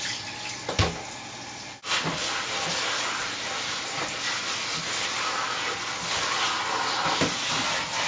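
Kitchen tap running steadily onto collard greens in a colander as they are rinsed and rubbed by hand, with a single knock about half a second in. The sound breaks off for an instant about one and a half seconds in, then the water runs on a little louder.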